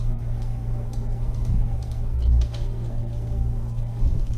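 Typing on a computer keyboard: scattered light keystrokes over a steady low hum.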